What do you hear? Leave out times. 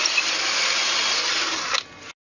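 Electric drill boring out the rivet that holds the front lower ball joint to the suspension arm of an MGF/MG TF: a steady drilling whine.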